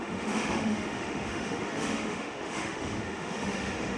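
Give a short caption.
Passenger coaches of a departing train rolling past at close range: a steady rumble of steel wheels on the rails, with a few sharper clacks as the wheels cross rail joints.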